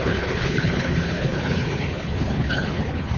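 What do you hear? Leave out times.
Street traffic.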